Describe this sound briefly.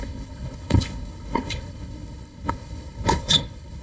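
Tennis ball bouncing and being struck on a hard court.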